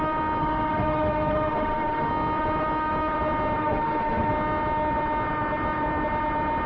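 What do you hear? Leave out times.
Electric motor and propeller of a Sonicmodell AR Wing RC flying wing, heard from its onboard camera in flight: a loud, steady, multi-toned whine that drifts slightly lower in pitch, over a rushing noise of air on the microphone.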